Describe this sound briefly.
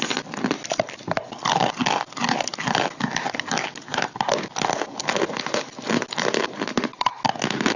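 Close-miked crunching and chewing of chalk: many crisp cracks and crunches in quick succession as pieces are bitten off and chewed.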